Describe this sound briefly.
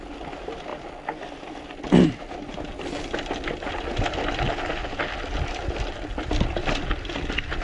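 Mountain bike tyres rolling and crunching over a loose, dry dirt trail.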